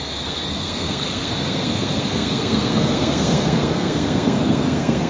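Berlin U-Bahn IK-series train pulling along the platform and picking up speed: its rumble and running noise grow steadily louder, with a steady high whine above and a couple of brief high hisses later on.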